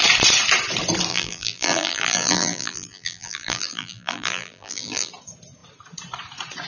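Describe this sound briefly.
Sago crisps (saggubiyyam vadiyalu) deep-frying in hot oil in a steel kadai.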